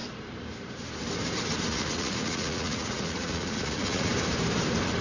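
Salt pouring from a bag into a pot of water: a steady, grainy hiss that starts about a second in and keeps going.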